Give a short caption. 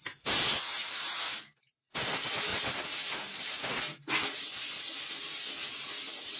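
Compressed-air blow gun hissing in long blasts as it blows out the inside of a car tire on a spreader stand.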